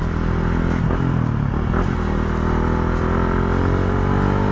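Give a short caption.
Yamaha Sniper 150's single-cylinder four-stroke engine pulling under acceleration on the road.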